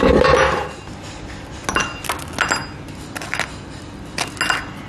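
Kitchen clatter as air-fried bungeoppang are moved from an air fryer basket into a ceramic bowl: a noisy scrape in the first second, then a handful of short, sharp clinks and taps.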